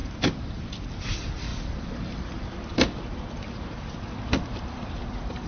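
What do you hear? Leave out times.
Steady low wash of water and wind around a kayak hull, broken by a handful of sharp clicks and knocks.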